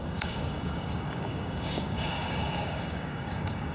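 A single crisp click of a golf club striking a Titleist ball on a chip shot, about half a second in.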